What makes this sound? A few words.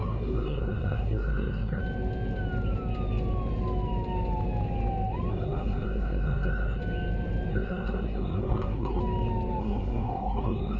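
siren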